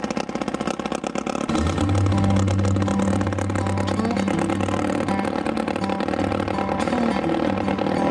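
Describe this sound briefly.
Motorboat engines running at speed, a steady mechanical drone that grows louder.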